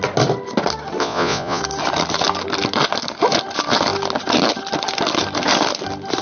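Clear plastic shrink-wrap crinkling and tearing as it is peeled by hand off a small cardboard toy box, in dense irregular crackles.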